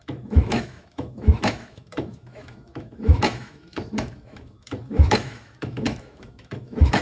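Yamaha Jupiter Z motorcycle's kick-starter worked by foot again and again, a clunk and low thump every second or two, turning the single-cylinder four-stroke engine over without it firing. The engine is being deliberately turned over, not started, to circulate the freshly changed oil.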